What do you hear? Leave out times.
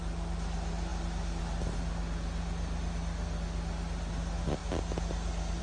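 A steady low mechanical hum.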